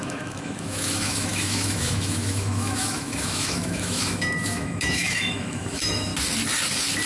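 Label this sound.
spatula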